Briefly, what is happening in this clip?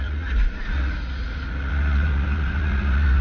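Zetor 5340 tractor's diesel engine running, heard from inside the cab.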